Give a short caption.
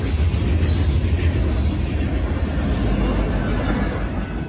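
Empty steel hopper cars of a freight train rolling past, wheels running and clattering on the rails with a heavy low rumble.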